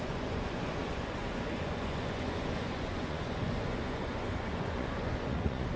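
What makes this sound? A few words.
ambient noise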